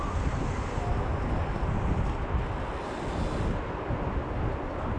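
Wind buffeting the microphone of a GoPro carried on a mountain bike rolling in a pack, a steady rumbling rush of noise with tyre and road noise beneath it.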